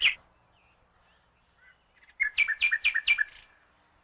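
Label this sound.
bird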